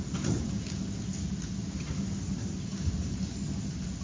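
Steady low hum and background room noise with no voice, with a faint click about half a second in.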